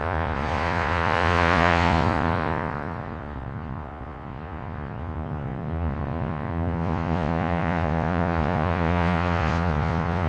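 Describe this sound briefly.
Highway traffic.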